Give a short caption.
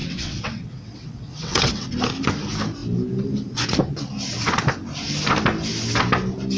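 Textbook pages being leafed through: a string of scattered soft rustles and clicks of paper, some louder than others.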